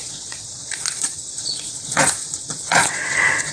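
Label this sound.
tape and packaging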